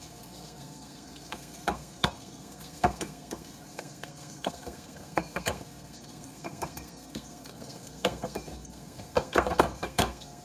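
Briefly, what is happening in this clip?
Plastic measuring spoon scooping ground cumin from a spice jar, scraping and tapping against the jar's rim and a glass jar: scattered light clicks and clinks.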